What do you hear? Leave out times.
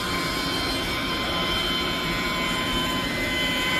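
Electric car polisher running at a steady speed with a high whine, its foam pad worked over a car's painted door panel.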